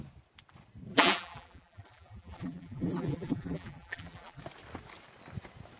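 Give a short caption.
Handgun shots fired in strings, mostly quick pairs, about twenty in all.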